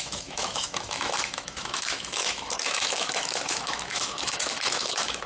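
Plastic food packet crinkling as it is handled and pulled open by hand: a rapid, dense crackle that gets busier about one and a half seconds in.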